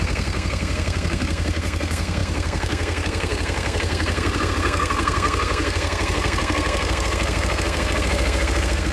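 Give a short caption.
Kawasaki KLE 250 motorcycle engine starting almost at once and settling into a steady idle.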